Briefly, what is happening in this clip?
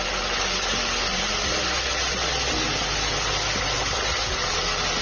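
Boiled beef pieces frying in hot oil in a stainless steel pot: a loud, steady sizzle as the wet meat hits the oil.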